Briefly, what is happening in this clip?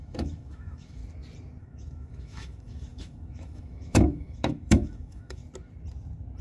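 A steady low rumble broken by a few sharp knocks: a single one.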